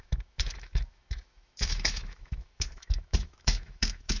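Hand patting seasoning into raw chicken drumsticks on a foil-lined pan: a run of quick pats, about three a second, with a short pause around one and a half seconds in.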